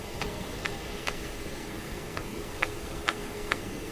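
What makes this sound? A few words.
clicks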